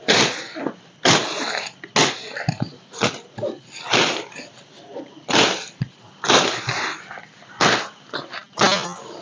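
Machete (parang) slashing through brush and grass, a sharp swishing chop about once a second, nine or so in all.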